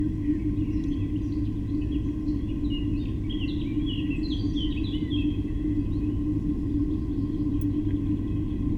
small gulf, mariborski otok, river drava - glass bowls, eight gray two white swans approaching